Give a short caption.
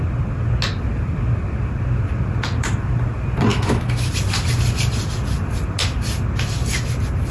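Soft rubbing and rustling of pajama fabric and hands as a person shifts on a bed.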